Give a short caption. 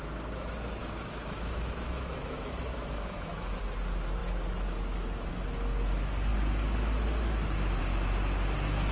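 A Hong Kong double-decker tram passing close by on its rails.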